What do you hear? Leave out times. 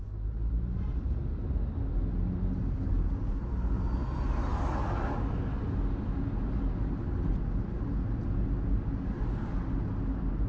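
A car driving along a city street, heard from inside the car.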